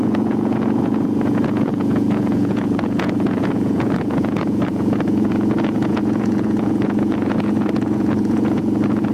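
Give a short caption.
Cruiser motorcycle engine running steadily at cruising speed, heard from the rider's seat, with wind buffeting the microphone.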